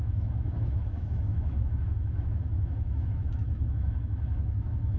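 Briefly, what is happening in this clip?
Passenger train in motion: a steady, loud low rumble of the coach and wheels on the track, with a few faint clicks.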